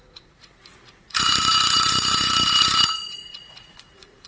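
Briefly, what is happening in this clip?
Kitchen work sounds while making bread: scattered taps, clicks and handling noises.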